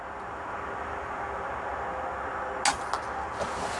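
Air rifle shot about three quarters of the way through: one sharp crack, followed about a third of a second later by a fainter knock of the pellet striking the rook. Steady background noise throughout.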